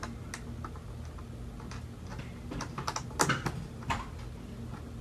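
Light, scattered clicks and taps from a football helmet visor and facemask being handled while a visor screw is fitted, with a quick cluster of clicks a little past three seconds in.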